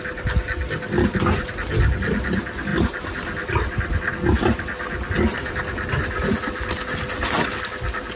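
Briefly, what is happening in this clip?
A sow and her newborn piglets grunting in short, irregular sounds.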